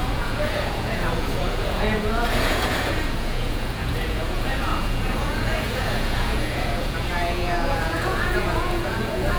福安市場, Taichung City - in the Market
walking in the Public retail market, Binaural recordings, Sony PCM D100+ Soundman OKM II
Taichung City, Taiwan